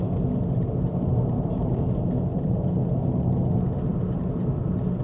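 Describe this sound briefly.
Steady low rumble of a moving car heard from inside the cabin: tyre and road noise with an even engine drone, no sudden knocks.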